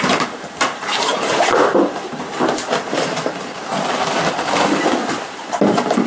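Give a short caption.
Cardboard box being opened by hand: flaps scraping and rustling.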